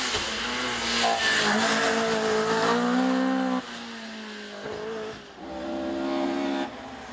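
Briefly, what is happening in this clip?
Race-tuned 2-litre 16-valve four-cylinder engine of a 1979 Opel Kadett C hillclimb car revving hard under full throttle. Its pitch climbs again and again and breaks off sharply at each upshift or lift-off, and it grows louder as the car closes in.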